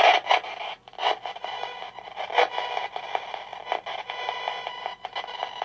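Spirit box (ghost box) radio sweeping through stations: choppy bursts of static and clipped broadcast fragments, cutting in and out a few times a second.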